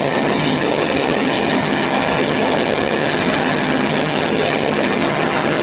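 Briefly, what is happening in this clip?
Long passenger train passing close by at a level crossing, its wheels clattering over the rail joints in a regular rhythm.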